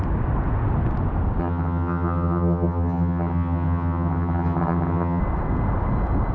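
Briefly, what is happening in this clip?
Steady road noise of a car driving on wet pavement in the rain, with a few faint ticks over it.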